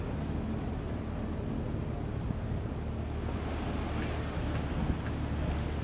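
Steady low drone of a passenger ship's engines, with water rushing along the hull and wind on the microphone.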